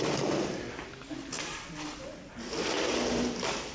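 Broken concrete blocks and chunks scraping and clattering as they are picked up and moved off a tarp, in two noisy bursts: one at the start and one about three seconds in.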